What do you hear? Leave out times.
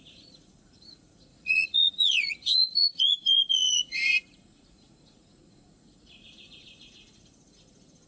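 Oriental magpie-robin singing.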